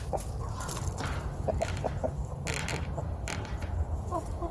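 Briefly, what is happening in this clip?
Backyard hens and a rooster clucking quietly a few times while they scratch and peck through dry leaf litter, with scattered sharp clicks and rustles from their feet and beaks.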